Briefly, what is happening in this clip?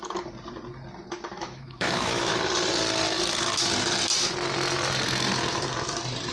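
Beyblade spinning tops whirring and rattling on a plastic stadium floor, with sharp clacks as they strike each other.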